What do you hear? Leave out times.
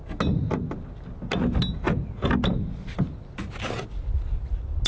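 Steel hammer striking a pry bar and the bar levering nails out of wooden pallet slats: irregular metal-on-metal strikes, knocks and wooden clunks.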